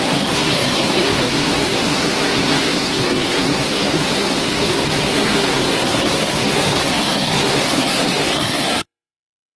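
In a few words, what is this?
stream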